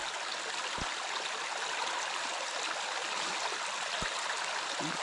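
Small stream running steadily, a continuous rush of water where the current pours into a pool.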